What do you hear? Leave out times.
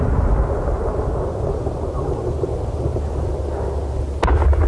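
Aerial firework shells bursting.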